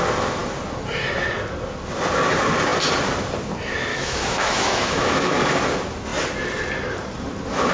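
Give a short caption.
A man blowing hard into a tinder bundle to coax a bow-drill ember into flame.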